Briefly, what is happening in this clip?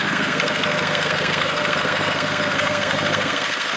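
Engine of an irrigation water pump running steadily.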